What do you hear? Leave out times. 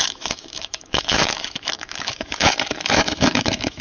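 Plastic foil wrapper of a 2021 Donruss trading card pack being torn open and crinkled in the hands.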